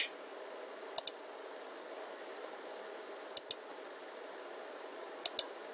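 Computer mouse clicking: short sharp clicks, mostly in quick press-and-release pairs, four times, one to two and a half seconds apart, over a faint steady hiss.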